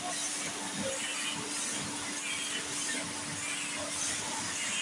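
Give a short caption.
Heidelberg single-colour sheet-fed offset press running.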